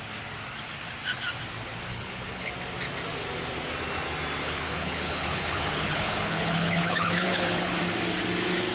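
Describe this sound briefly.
Small car engines: a steady low engine hum.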